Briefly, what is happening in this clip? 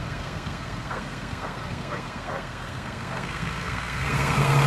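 A motor fishing boat's engine heard from a distance as the boat runs in to the beach.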